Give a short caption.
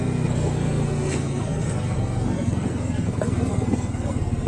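ATV engine running steadily under way.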